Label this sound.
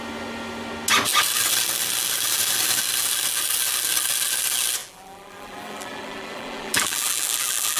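welder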